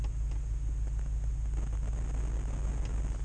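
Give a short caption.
Ford F-350 Super Duty pickup's engine idling, a steady low rumble heard from inside the cab, with a few faint clicks.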